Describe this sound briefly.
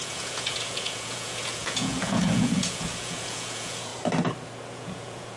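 Ground beef and onions sizzling in a frying pan, a steady hiss, with a few sharp knocks of cookware.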